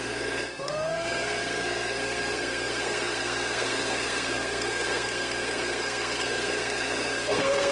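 Small DC electric motors of a homemade toy borewell drilling rig and mini water pump running with a steady whir, and water pouring from the pump hose. About half a second in, a motor spins up with a short rising whine. Near the end, a louder steady whine joins.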